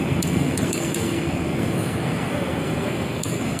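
Steady low background hum with a few faint light clicks.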